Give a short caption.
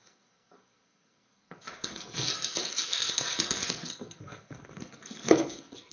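Small dog reacting to a citrus wedge held at its face.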